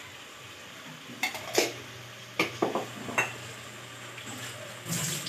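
A wooden spatula knocking and clicking against a pan and a ceramic bowl several times, over the faint sizzle of chicken curry simmering in the pan, with a short scrape near the end.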